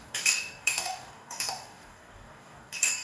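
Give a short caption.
A metal spoon clinking and scraping against the inside of a small glass jar, scooping thick gelled chia egg out into a mixing bowl.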